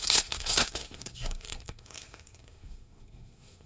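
Plastic wrapper of a Supergirl trading-card pack crinkling and tearing as it is pulled open by hand, loudest in the first two seconds, then fading to faint rustling of the cards, with a light tap near the end.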